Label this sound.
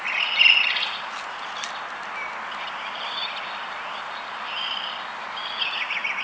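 bird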